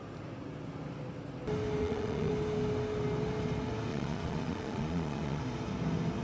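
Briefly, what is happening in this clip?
Strautmann Verti-Mix 2002 SF Double self-propelled feed mixer running, its front milling cutter working into the silage face.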